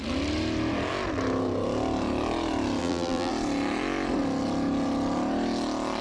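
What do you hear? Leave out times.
Formula Offroad buggy's engine revving hard and repeatedly under load, its pitch rising and falling as the throttle is worked.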